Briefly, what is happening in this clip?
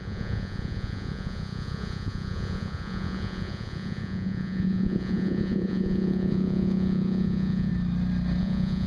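Modded Can-Am Outlander ATV engine running steadily under load as it ploughs through pond water, with water churning around the machine.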